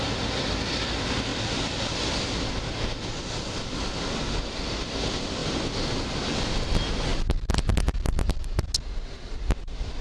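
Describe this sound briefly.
Wind buffeting the microphone over a low rumble.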